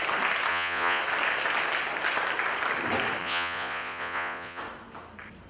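Audience applauding with many hand claps, dying away over the last second or two.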